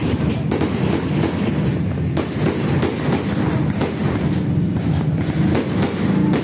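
Aerial fireworks going off overhead: a run of sharp bangs and crackles, one about every half second to a second, over a steady low background rumble.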